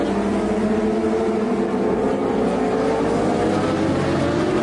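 Racing engines running hard and steadily, several pitches drifting slowly down and back up.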